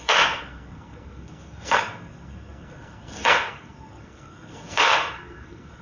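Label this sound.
knife cutting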